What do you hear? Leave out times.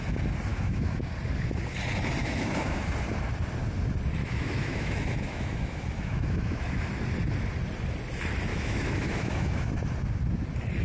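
Wind buffeting the phone's microphone, with surf washing on the beach behind it; the hiss of the waves swells up a few times.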